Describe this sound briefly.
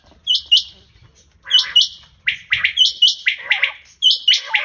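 Caged rain quail calling over and over in quick runs of short, sharp, high notes.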